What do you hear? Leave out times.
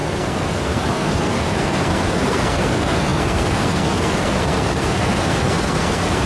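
Steady rush of a waterfall's whitewater.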